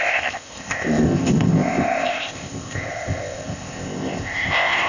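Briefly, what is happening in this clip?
A mob of ewes and lambs bleating continually, many calls overlapping, some higher-pitched than others.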